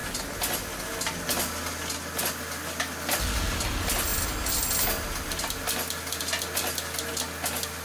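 Sound-designed machinery effects: a steady low engine-like hum under many rapid, irregular clicks and clanks, the low hum swelling louder about three seconds in.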